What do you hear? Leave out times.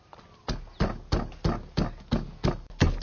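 Wooden pestle pounding garlic and red chilies in a wooden mortar.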